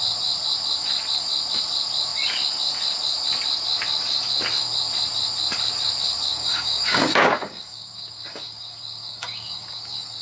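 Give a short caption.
A steady, fast-pulsing, high-pitched insect chorus, with scattered knocks of bamboo poles and wood being handled.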